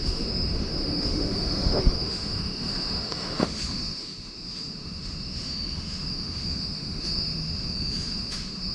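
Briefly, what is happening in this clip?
Steady high-pitched chorus of night insects.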